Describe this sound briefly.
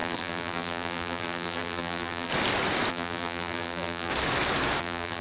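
Heavy rain pouring onto a paved street and parked cars: a steady hiss, with a few sharper drops standing out.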